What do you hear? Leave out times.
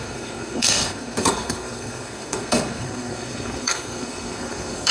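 Steel ladle clinking and scraping against a stainless saucepan as tomatoes are scooped out of boiling water, over the steady hiss of the rolling boil.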